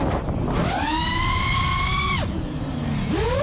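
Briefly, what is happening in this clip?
FPV quadcopter's brushless motors and propellers whining, the pitch swooping up and down with the throttle.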